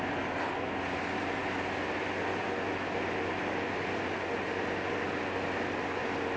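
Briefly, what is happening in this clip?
Steady car engine and tyre noise heard from inside a moving car.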